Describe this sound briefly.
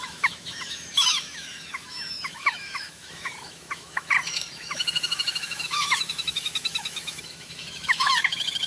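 Common moorhen calling: sharp, abrupt call notes mixed with rattling trilled series.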